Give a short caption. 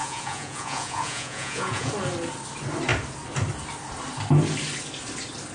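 Kitchen faucet spray running onto a whole raw chicken being rinsed in a stainless steel sink. A couple of short knocks come through it.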